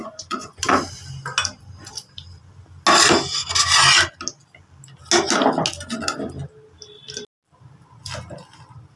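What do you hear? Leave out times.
Wooden spatula scraping through chicken curry in a nonstick pan and scooping it into a steel bowl: a series of about eight short scrapes and clatters with pauses between.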